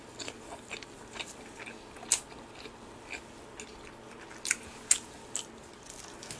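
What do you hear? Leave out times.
Close-miked eating sounds: irregular crisp crunches and chewing of cheese-powdered Korean fried chicken (BHC Bburinkle) and cheese balls.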